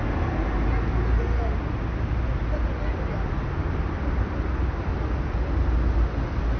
Cafova ulica, Trg Borisa Kidriča, Maribor, Slovenia - corners for one minute
one minute for this corner: Cafova ulica and Trg Borisa Kidriča